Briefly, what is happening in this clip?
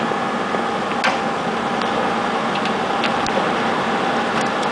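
Desktop PC running, its fans making a steady whir with a faint steady whine, and scattered sharp clicks.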